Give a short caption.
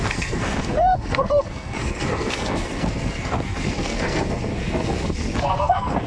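Loud wind rush buffeting an action camera's microphone as a mountain bike descends a dirt trail at speed.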